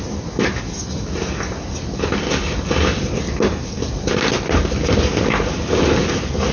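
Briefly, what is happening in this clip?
Hands crushing dry blocks of Easy Grip gym chalk over a heap of loose powder: irregular crumbly crunches and crackles.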